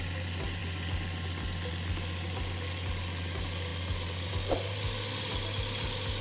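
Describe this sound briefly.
Tractor engine running steadily while the tractor works a flooded paddy on steel track wheels.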